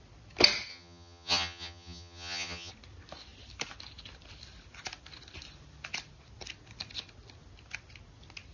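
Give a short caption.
Hands squeezing and peeling soft slime out of clear plastic wrapping: sticky crackles and plastic crinkling throughout.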